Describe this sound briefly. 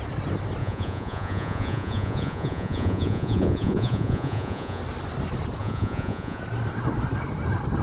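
A siren wailing.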